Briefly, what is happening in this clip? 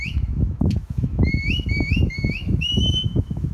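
A shepherd's whistled commands to a working sheepdog.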